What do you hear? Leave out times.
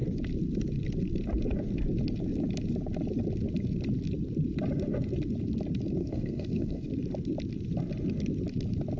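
Muffled underwater ambience: a steady low rumble and gurgle of water.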